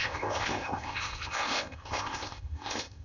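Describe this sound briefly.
A dog panting nearby: quiet, short, breathy puffs coming irregularly.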